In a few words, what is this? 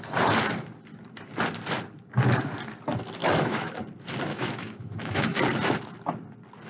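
packaging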